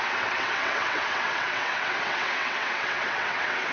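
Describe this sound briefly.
Running noise of a moving passenger train heard from the carriage gangway and vestibule: an even rush of wheels on rails.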